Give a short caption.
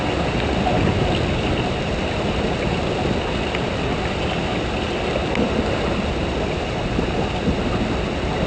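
Steady rushing of turbulent tailwater boiling out below a hydroelectric dam, with a few sharp knocks.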